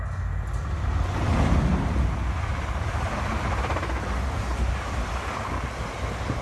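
Siemens Desiro electric multiple unit passing through at speed without stopping. A rush of wheel and rail noise builds to a peak about two seconds in and stays loud as the coaches go by.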